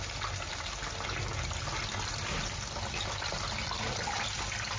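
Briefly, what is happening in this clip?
Chicken pieces frying in a pan of hot oil: a steady sizzle with fine crackling.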